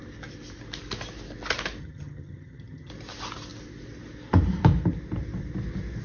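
Makita 6347D cordless drill being handled and set down on a table: faint plastic clicks and rustles, then a few dull thuds about four and a half seconds in as it is put down.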